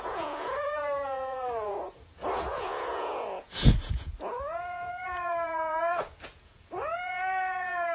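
Kitten giving long, drawn-out yowls, three of them, each held on one pitch, the first sliding down at its end, with a rougher, breathier cry between the first two. A sharp thump about three and a half seconds in is the loudest sound.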